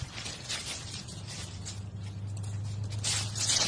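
Rustling and crackling of stiff palm-like fronds and dry mulch as a young alpaca pushes its head through a garden plant. The rustle gets louder about three seconds in.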